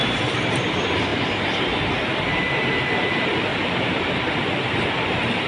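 A room air cooler's fan running with a steady rush of air, with a few faint paper rustles near the start as register pages are handled.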